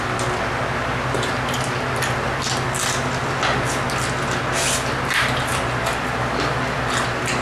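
Soft wet mouth sounds of eating fried croaker off the bone by hand: scattered lip smacks and small chewing clicks, the loudest about five seconds in, over a steady low hum.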